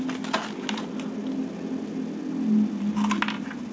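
Handling noise from a plastic model kit: a clear plastic bag crinkling and the hard plastic parts runner clicking as it is turned in the hands, in a few short clicks and rustles, with a longer rustle about three seconds in.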